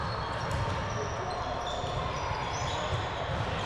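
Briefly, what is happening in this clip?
Ball game in a large indoor hall: a ball bouncing and being hit over a steady echoing din of play, with short high squeaks and distant voices.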